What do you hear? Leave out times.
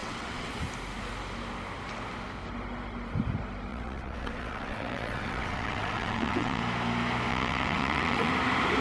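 FDNY ladder truck's diesel engine approaching and passing close on a slushy street, its tyres hissing through slush.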